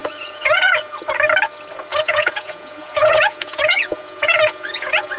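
Short, indistinct bursts of a man's voice, about one a second and muttered rather than spoken words, thin and without bass.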